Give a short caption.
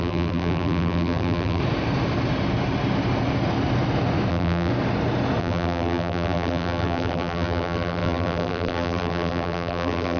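A motor yacht running on plane at cruising speed: a steady engine drone with water rushing along the hull.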